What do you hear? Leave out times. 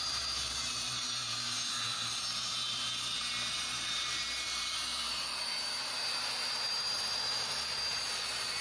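Skilsaw 2.3 hp handheld circular saw cutting through a sheet of plywood.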